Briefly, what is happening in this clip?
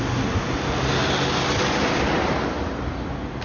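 Outdoor street ambience with passing traffic.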